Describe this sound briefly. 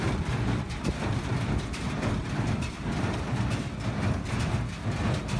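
New Holland small square baler running, a steady dense mechanical clatter of the baler over the low rumble of the engine driving it, as a hay bale is pushed out along the bale chute.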